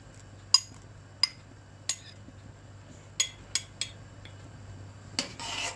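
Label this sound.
ladle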